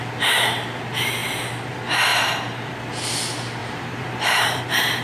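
A woman's heavy, pained breathing: about six short, sharp breaths and sighs through the nose and mouth, from back pain. A steady low hum runs underneath.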